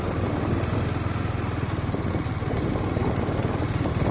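Motorcycle engine running steadily while the bike is ridden slowly over a rough dirt road.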